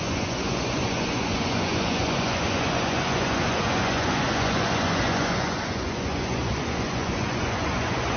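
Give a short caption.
Steady rush of falling water from Dingmans Falls, a 130-foot waterfall.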